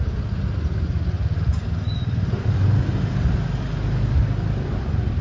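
Motorcycle engine running at low speed, heard from the rider's seat as a steady low rumble, with a brief click about one and a half seconds in.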